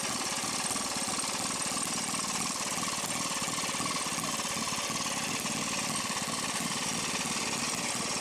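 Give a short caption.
Two vintage Maytag two-stroke washing machine engines running together, a steady, rapid, rattly firing.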